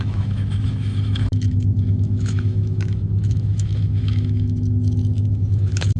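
Light metallic clinks and rattles of a topwater lure's treble hooks and a pair of pliers as the hooks are worked out of a largemouth bass's mouth, over a steady low hum.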